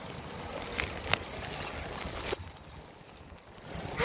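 Wind and road rumble on a phone microphone carried on a moving bicycle, with a few sharp clicks about one and two and a half seconds in.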